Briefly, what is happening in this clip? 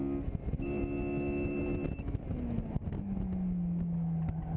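Roadster's engine revving hard under load through an autocross run, heard from inside the open cockpit, its pitch climbing and dropping again and again with each burst of throttle and lift for the cones. A brief high beep sounds late in the run.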